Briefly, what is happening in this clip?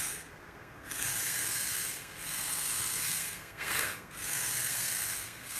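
LEGO SPIKE Prime motors and plastic Technic gears whirring in short repeated runs with brief pauses between them, as the machine works through its drawing cycle.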